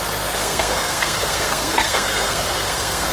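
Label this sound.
spoon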